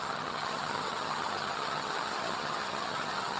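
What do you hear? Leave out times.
Stream water rushing steadily: an even, unbroken hiss.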